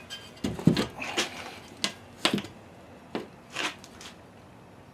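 Hollow concrete block being handled and hung on a toggle bolt set in drywall: several irregular knocks and bumps as it is carried up and set against the wall.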